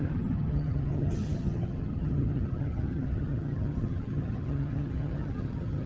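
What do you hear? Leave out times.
City street ambience: a steady low rumble of passing traffic with people talking nearby.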